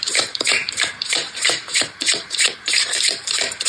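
Tarot deck being shuffled by hand: a steady run of faint, quick card snaps, about five a second.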